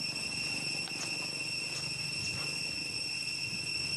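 Steady high-pitched insect drone holding two pitches, over a low rumble, with a single sharp click about a second in.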